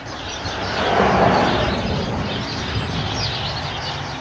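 Small birds chirping repeatedly over steady outdoor background noise, with a broad whoosh of noise swelling up about a second in and fading again.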